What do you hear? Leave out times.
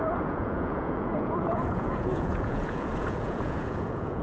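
Wind buffeting a body-worn action-camera microphone, heard over shallow water and surf washing around reef rocks.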